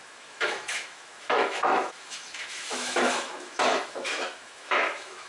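Sharp wooden knocks and clatters from lumber being handled and set down, about six in all, the loudest pair about one and a half to two seconds in.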